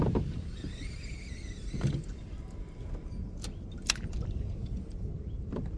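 Wind buffeting the microphone, loud for the first moment and then easing, over water slapping a plastic kayak's hull. A few sharp clicks and a knock on the boat come through, two of the clicks close together a little past the middle.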